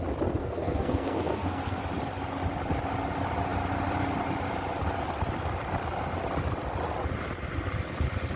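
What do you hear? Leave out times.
Leyland 411 truck engine running steadily, heard from inside the cab.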